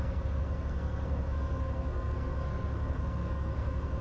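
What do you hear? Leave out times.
Semi truck running at a steady engine speed: a loud, even low rumble with a constant engine drone that does not rise or fall.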